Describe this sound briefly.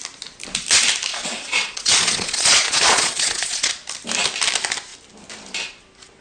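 Foil wrapper of an Upper Deck Series 2 hockey card pack being torn open and crinkled in the hands.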